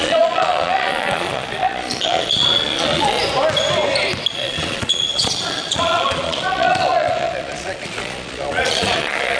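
Indoor basketball game: the ball bouncing on the court, sneakers squeaking in short high chirps, and players and onlookers calling out, all echoing in a large gym.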